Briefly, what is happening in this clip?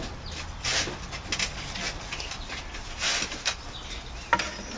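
Scattered short scrapes and knocks of hand work on a brick porch opening, around the new lintel and mortar joints.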